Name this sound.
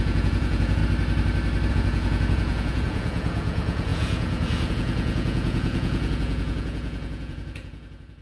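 motorcycle engine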